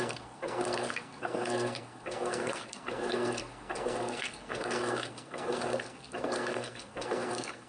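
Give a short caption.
Electrolux Silent Control LAC12 top-load washing machine's four-blade agitator churning a load of towels and bedding at high water level in normal (non-turbo) agitation.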